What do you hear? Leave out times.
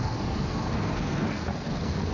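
Racing kart engine heard from on board at race pace, loud and steady, with other karts running close ahead.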